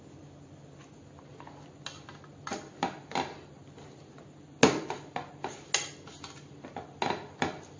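Plastic lid being pressed and snapped onto a round plastic food container to seal it airtight: a series of sharp plastic clicks and knocks, the loudest about four and a half seconds in.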